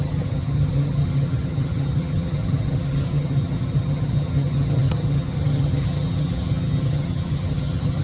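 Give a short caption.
Caltrain passenger train heard from inside a coach, its low running rumble easing as it brakes to a stop.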